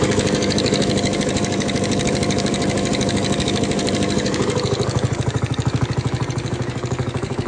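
Lanz Bulldog D7508 orchard tractor's single-cylinder two-stroke hot-bulb engine idling on its first firing, a steady even beat of firing strokes that grows a little quieter about halfway through.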